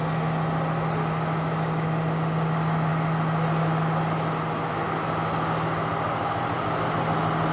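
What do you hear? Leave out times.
Sri Lanka Railways Class S12 diesel multiple unit idling with a steady low hum.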